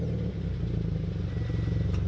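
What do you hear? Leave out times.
Sports coupe's flat-four engine.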